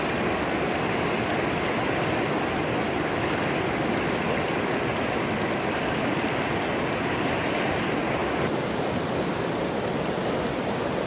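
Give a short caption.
Shallow river rushing steadily over rocks and small rapids, an even hiss of water with no break.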